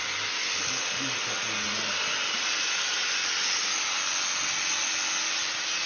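Sheep being shorn: a steady rasping hiss of shearing blades cutting through the fleece, over a steady machine hum.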